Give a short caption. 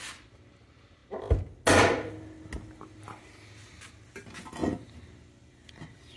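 Parts of a pressed-steel Tonka toy pickup being fitted together and set down on a wooden workbench: scattered clicks and knocks of metal and plastic.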